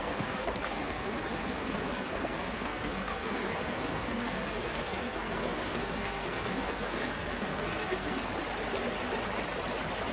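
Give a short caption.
Steady rush of a fast-flowing creek, with the faint whine of a small RC crawler's electric motor and gears over it as the truck drives along the bank.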